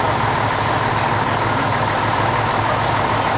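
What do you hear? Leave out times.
Fire engine motors running steadily while pumping water to the hose lines: a loud, continuous drone with no breaks.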